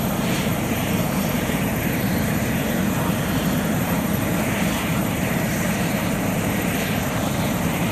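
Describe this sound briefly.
Sikorsky S-61-type heavy-lift helicopter running on the ground with its rotors turning: a loud, steady mix of turbine engine noise and rotor-blade whoosh that does not change.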